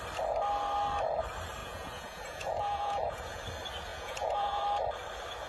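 A toy-scale RC bulldozer's electric track motors and gearboxes whine in three short bursts of about a second each, as the tracks are driven and the bulldozer turns on sand.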